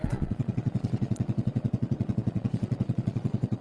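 Small boat's engine running steadily under way, a fast, even chugging.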